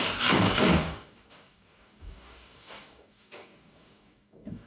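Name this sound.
wood knocking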